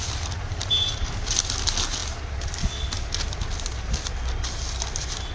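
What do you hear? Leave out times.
Steady low background rumble, with a few short high-pitched toots and some light clicks.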